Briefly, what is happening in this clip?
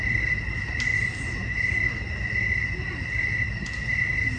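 Crickets chirping at night.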